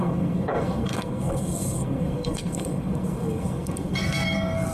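A few light clicks and knocks of small objects handled on a tabletop over a steady low hum. About four seconds in comes a short ringing chime.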